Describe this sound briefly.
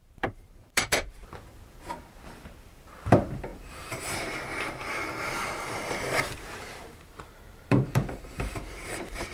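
A hand plane shaving a walnut board on a wooden workbench: first a series of sharp knocks and clicks as the board is set against the planing stop.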